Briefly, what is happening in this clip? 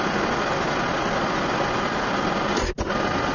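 Lathe running with a steady mechanical drone.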